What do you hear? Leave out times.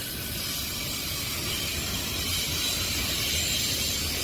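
Freight train of tank cars and boxcars rolling past with a steady low rumble.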